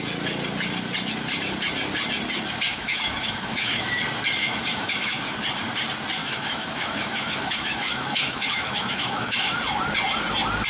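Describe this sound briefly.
Fried rice with squid frying in a large wok: a steady sizzle, with a metal spatula scraping and clanking against the wok in quick, repeated strokes as the rice is tossed.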